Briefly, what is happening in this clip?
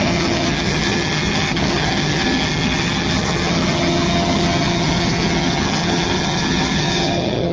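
Supercharged V8 of a 2019 C7 Corvette Z06 accelerating, heard from inside the cabin with its pitch rising.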